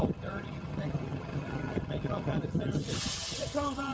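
Voices talking on a city sidewalk, with a sharp burst of hissing air lasting about a second near the end.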